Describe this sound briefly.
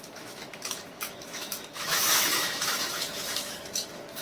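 Foil Lay's chip packets crinkling and rustling as hands dig into them, with chips crunching.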